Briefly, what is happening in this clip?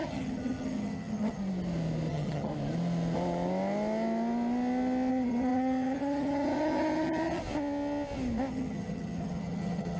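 Fuel-injected Yamaha 600 inline-four sport-bike engine swapped into a Honda 450R ATV, running under way. Its revs climb and fall repeatedly.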